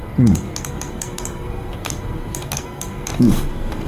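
Irregular light clicking of a computer keyboard being typed on, about a dozen clicks. A man murmurs a short 'um' twice, near the start and near the end.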